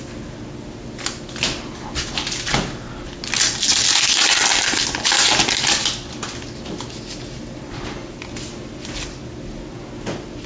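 Booster-pack wrapper crinkling and tearing as a Magic: The Gathering pack is ripped open, loudest for a couple of seconds around the middle. Light clicks of cards being handled before and after.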